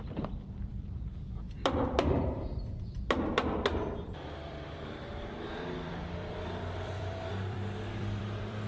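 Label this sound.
construction work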